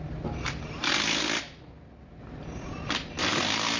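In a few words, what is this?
impact wrench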